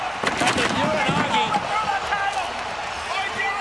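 Wrestling broadcast audio: a commentator talking over the action, with a few thuds of bodies landing. The sound cuts off abruptly just before the end.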